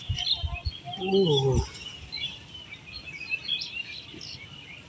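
Small birds chirping and twittering throughout, with a short falling vocal sound from a man about a second in and a few soft low knocks near the start.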